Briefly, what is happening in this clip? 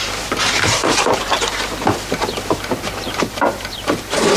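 Scattered light knocks and taps on wooden floorboards as someone moves about and handles things on the floor.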